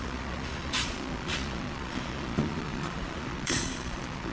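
A few short metal clinks and knocks as small rusty parts are handled in an old steel toolbox and set aside, the loudest about three-quarters of the way through, over a steady low hum.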